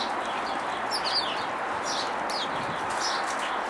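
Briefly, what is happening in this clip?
Small songbirds chirping, many short high notes scattered throughout over a steady background hiss.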